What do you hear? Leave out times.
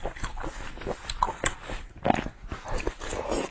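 Close-miked eating: biting and chewing with wet smacks and crunches on fried stuffed pork intestine.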